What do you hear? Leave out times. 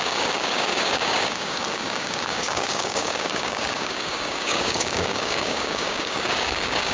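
Heavy rain pouring steadily as a dense hiss.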